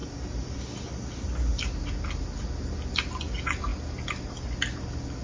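A person chewing food, with irregular small mouth clicks, most of them between about one and a half and four and a half seconds in.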